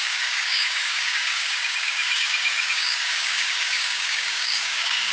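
Insect chorus in the bush: a steady high hiss with a pulsing trill and short high chirps repeating about once a second.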